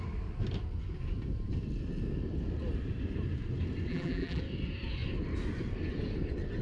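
Slinky Dog Dash, a Mack Rides steel roller coaster, heard from on board the train as it runs along the track: a steady low rumble of wheels on rail, with a few light clacks.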